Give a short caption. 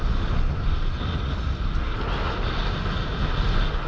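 Wind buffeting the microphone over the rushing wash of sea waves, rising and falling in gusts.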